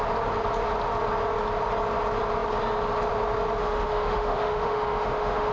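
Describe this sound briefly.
Dulles AeroTrain rubber-tyred people mover running through a tunnel, heard from inside the car.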